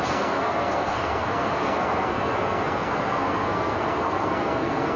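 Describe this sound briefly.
Interior running noise of an MTR M-Train (Metro-Cammell EMU) travelling through a tunnel: a steady, loud rumble of wheels on rail and traction equipment.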